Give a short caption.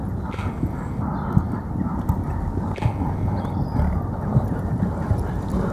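Hoofbeats of a horse trotting on a sand arena, a run of soft thuds, with a few sharp clicks along the way.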